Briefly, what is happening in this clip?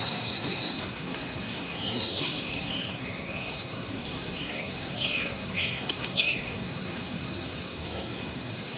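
Creek water running steadily.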